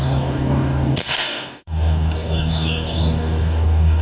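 A single sharp shot from a .22 calibre Reximex Throne Gen2 pre-charged pneumatic air rifle about a second in, followed a fraction of a second later by a fainter tick. Birds chirp faintly in the background.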